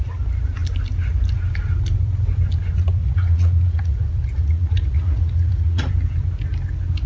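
Siberian Husky puppy eating food from a plastic bowl: many small irregular mouth clicks, over a steady low hum.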